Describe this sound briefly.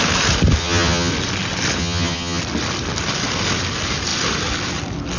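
Thin plastic bag crinkling and rustling in bursts as hands pull it away from a bowl of raw chicken wings.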